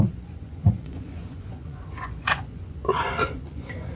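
A few sharp clicks and light knocks from a brass mechanical clock movement being handled, with a short rustle about three seconds in.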